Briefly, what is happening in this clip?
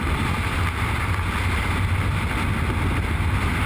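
Steady, loud roar of freefall wind rushing over a skydiving camera's microphone.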